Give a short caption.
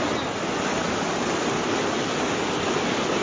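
Swollen mountain river in spate, white water rushing over boulders in a loud, steady, unbroken noise.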